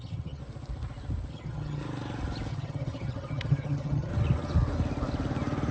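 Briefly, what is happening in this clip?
Open-field ambience with scattered short bird chirps.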